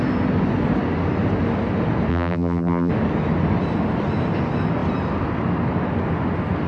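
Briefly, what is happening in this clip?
Steady city street ambience.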